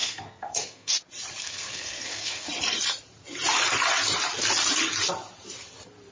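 Hands washing cut cassava pieces in water in a steel bowl: sloshing and splashing in two spells, the second louder. Before that, four sharp knocks of pieces against the bowl.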